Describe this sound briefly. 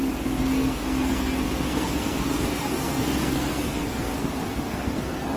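Muddy floodwater rushing in a loud, steady torrent over rocks and across the road.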